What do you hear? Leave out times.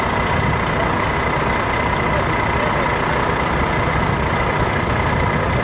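Heavy diesel engine running steadily at idle, with a thin steady whine above it.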